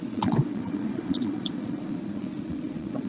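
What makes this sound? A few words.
handling noise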